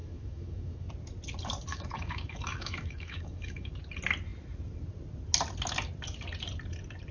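Water poured from a plastic cup into the small plastic tubs of two toy mini washing machines, faintly trickling and splashing onto glass marbles. It comes in two pours, the second starting a little before halfway through with a sharper splash.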